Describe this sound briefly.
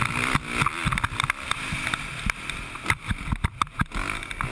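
Motocross dirt bike engine revving up and down as it is ridden hard around a track, muffled through a mounted camera's housing, with wind rush and frequent knocks and rattles as the bike hits bumps and jumps.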